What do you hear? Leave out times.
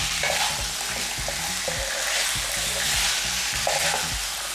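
Marinated chicken pieces sizzling in hot oil in a nonstick kadai, stirred with a wooden spatula that scrapes and knocks against the pan now and then.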